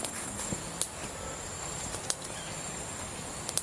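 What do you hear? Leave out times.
Rustling and crinkling of a bundle of taro leaves and the thin fibre string tied around it as the string is pulled tight and knotted, with many short sharp clicks over a steady hiss.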